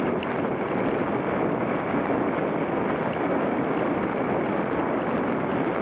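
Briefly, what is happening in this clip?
Steady wind rush over the microphone of a bicycle moving at about 23 mph, an even noise with no breaks.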